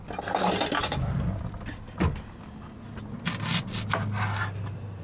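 A utensil drawer being rummaged through, then a kitchen knife cutting into an onion on a wooden cutting board, with scraping and a few sharp knocks of the blade on the board.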